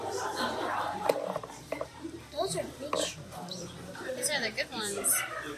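Indistinct voices talking, with a few light clicks of chopsticks against a plate as food is moved into the hot pot.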